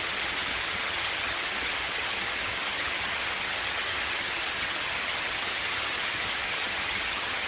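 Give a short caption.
Heavy rain falling steadily on leafy trees and a wet paved driveway: a loud, even hiss with no breaks.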